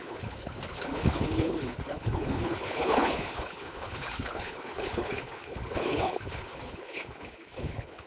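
Choppy sea water lapping and splashing against the wooden poles of a fishing platform, with a few low thumps.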